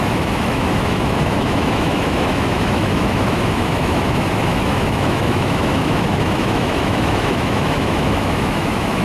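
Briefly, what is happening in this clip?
Steady rush of wind buffeting the microphone of a wing-mounted camera on a flexwing microlight trike in flight, with the trike's engine and pusher propeller droning underneath.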